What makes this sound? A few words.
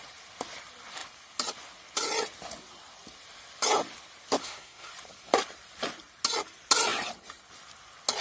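spatula stirring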